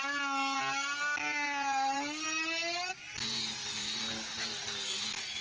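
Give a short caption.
Electric trim router cutting into a wooden table leg, its motor whine sagging and recovering in pitch as the bit bites into the wood.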